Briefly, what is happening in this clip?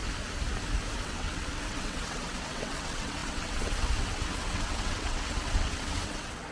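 Steady rushing and splashing of a man-made waterfall spilling down a rock face into a pond.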